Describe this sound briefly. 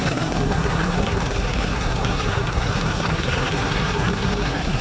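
English Electric Class 50 diesel locomotive 50015, its 16-cylinder engine working hard under full power ('thrash') as the train accelerates. A deep, steady engine drone sits under a high whine that climbs steadily in pitch.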